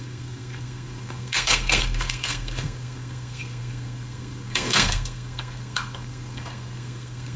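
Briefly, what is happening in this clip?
Wire basket on the wall rattling and clinking as a cat paws at it.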